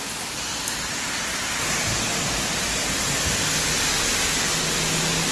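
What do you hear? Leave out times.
Steady rain falling with an even hiss.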